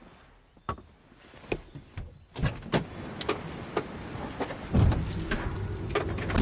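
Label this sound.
car door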